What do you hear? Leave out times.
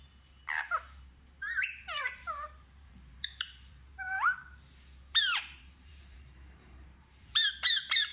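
Rose-ringed parakeet giving short, sharp squawking calls in quick runs of two or three, about a dozen in all, with brief pauses between the runs.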